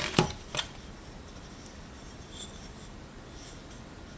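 Wooden spatula (genbera) picked up out of a cardboard kit box: a quick cluster of wooden knocks and scrapes right at the start, one more knock a moment later, then faint handling sounds.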